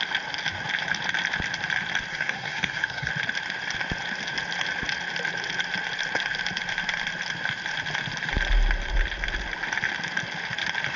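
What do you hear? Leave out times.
Underwater sound picked up by a camera in a waterproof housing drifting in the current.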